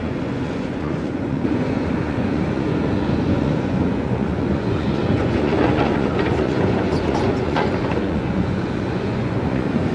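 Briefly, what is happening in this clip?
Caterpillar 308E mini excavator at work: its diesel engine and hydraulics hum steadily, shifting pitch now and then, while the bucket and steel tracks clank and scrape against the dirt.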